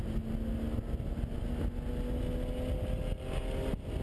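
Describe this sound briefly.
BMW E36's engine heard from inside the cabin under hard acceleration on a race track, its pitch climbing in long sweeps that break off and restart lower several times, over steady wind and road noise.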